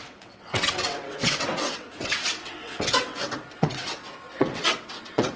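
Footsteps climbing a wooden attic ladder into an attic: a series of sharp knocks and clatters, about one every half second to a second.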